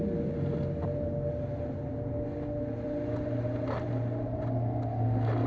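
A car driving on a slushy, snow-covered highway, heard from inside the cabin: steady engine and tyre noise, with a couple of brief clicks about four and five and a half seconds in.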